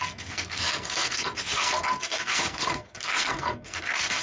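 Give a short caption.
Sandpaper scrubbing back and forth over the rusty steel flywheel and magnet of a John Deere riding mower engine, cleaning off the rust.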